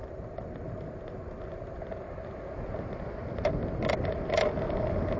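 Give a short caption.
E-bike riding along a road: steady tyre and wind noise with a steady hum, and sharp knocks or rattles over bumps.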